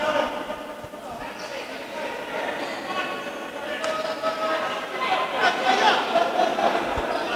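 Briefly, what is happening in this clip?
Indistinct voices of players and people courtside echoing in a basketball gym during a stoppage in play.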